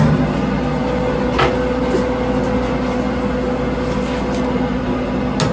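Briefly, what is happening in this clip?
Metal baking trays being slid onto the wire racks of a convection oven.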